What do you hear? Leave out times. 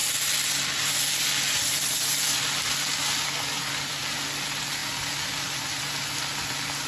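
Shredded bamboo shoots sizzling as they stir-fry in a hot nonstick pan while a wooden spatula stirs them.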